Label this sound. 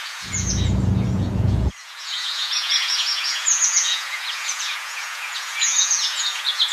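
birds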